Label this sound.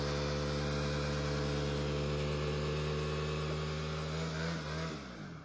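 motorcycle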